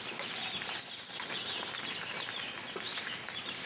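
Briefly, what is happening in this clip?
Outdoor ambience: a steady hiss with a thin, steady high-pitched whine, scattered short high chirps and squeaks, and faint clicks.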